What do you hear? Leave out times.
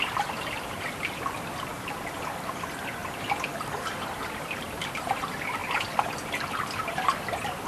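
Metal spoon stirring a large stockpot of apple juice and cider: faint liquid swishing and trickling with many small scattered ticks, as brown sugar is stirred in to dissolve.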